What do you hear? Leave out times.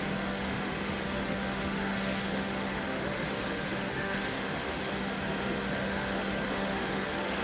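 Steady mechanical drone with a constant low hum, the background of a railway station's tracks, with no change or sudden event.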